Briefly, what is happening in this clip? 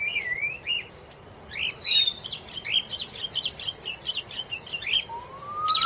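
Songbirds chirping and singing: short whistled phrases that glide up and down in pitch, mixed with sharp chips, coming in irregular bursts.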